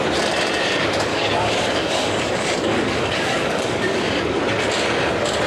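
Freight cars of a slow CSX mixed freight rolling past close by: steel wheels rumbling steadily on the rail, with repeated clacks as the wheels cross the rail joints.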